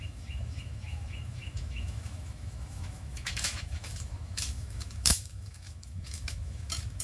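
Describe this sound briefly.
Dry firewood sticks being handled and broken to feed a clay stove: scattered light clicks and cracks.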